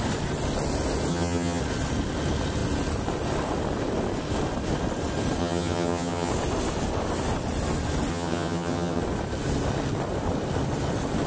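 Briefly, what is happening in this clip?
A 400 cc 4x4 ATV's engine running steadily at full speed, about 70 km/h, as a constant low drone mixed with wind noise.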